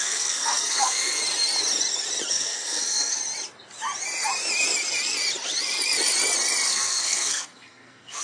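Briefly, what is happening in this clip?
Electric drive motor and gearbox of an Axial SCX10 Honcho RC crawler whining under load as it churns through deep mud. The pitch wavers with the strain, and the whine stops briefly several times as the throttle is let off and reapplied.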